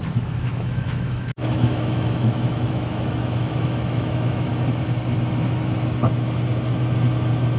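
A vehicle engine running steadily with a low hum. The sound drops out for an instant about one and a half seconds in, after which a faint steady higher tone joins it.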